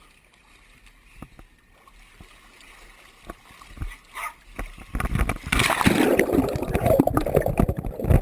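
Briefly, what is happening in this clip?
Dog swimming and paddling in a pool close to a camera at and under the waterline.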